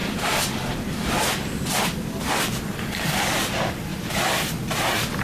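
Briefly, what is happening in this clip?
Broom sweeping a floor.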